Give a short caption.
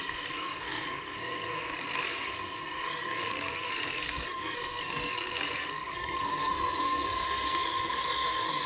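Wood lathe running while a hand-held gouge cuts a spinning wooden bowl: a steady whine from the lathe under the hiss of the cut.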